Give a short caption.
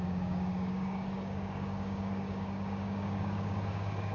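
Freshly rebuilt Ford 300 cubic-inch (4.9 L) inline-six in a Ford F-series pickup running steadily on its first start, its pitch shifting slightly a couple of times.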